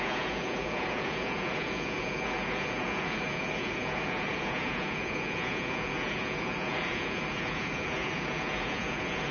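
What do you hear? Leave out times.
81-760 Oka metro train pulling out of the station and gathering speed past the platform, its wheels and running gear loud and steady.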